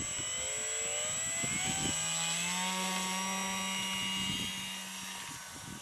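Multiplex FunCub RC plane's electric motor and propeller whining up in pitch as the throttle opens for the takeoff run, then holding steady. Its whine fades after about four and a half seconds as the plane lifts off and climbs away.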